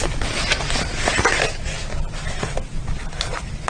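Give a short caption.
Cardstock being handled and shifted on a craft mat: soft paper rustles and scattered light taps and clicks.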